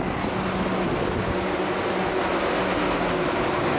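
Siemens Desiro electric multiple unit (South Western Railway Class 444/450) moving along a station platform: steady running noise of the coaches going by, with a low, even electrical hum.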